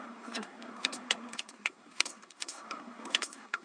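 Tarot cards being dealt and laid on a table: an irregular run of faint, light clicks and taps as the cards hit the tabletop and each other.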